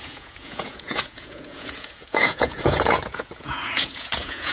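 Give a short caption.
Concrete slabs being handled and set down on dry dirt against a block wall: scattered sharp knocks of slab on slab and short gritty scrapes as they are pushed into place.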